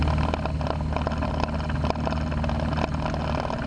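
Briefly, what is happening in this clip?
Cessna 170's six-cylinder piston engine and propeller running steadily at low taxi power during a rolling start, a low, even drone heard from outside the airplane.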